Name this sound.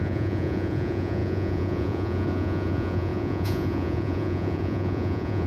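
diesel engine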